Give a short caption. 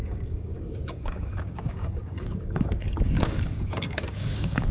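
Steady low rumble of wind and water around a kayak on the sea, with scattered light clicks and knocks.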